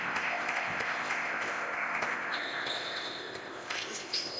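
Sports-hall ambience with a few light clicks of a table tennis ball bouncing, and short high shoe squeaks on the court floor near the end.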